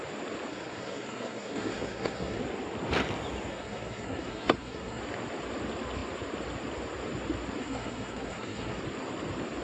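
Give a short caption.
Steady rush of flowing stream water, with a few brief clicks and knocks scattered through it.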